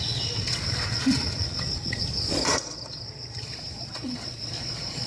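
An insect's steady high-pitched trill, with hands sloshing in a bucket of water while washing soaked chickpeas during the first half, and one sharp knock about two and a half seconds in.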